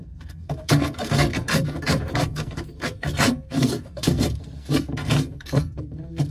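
Irregular rough scraping and rubbing, many short strokes in quick, uneven succession, over a steady low hum.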